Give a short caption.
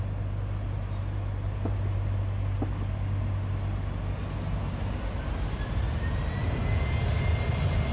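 Jet airliner engines, a rumble that grows steadily louder.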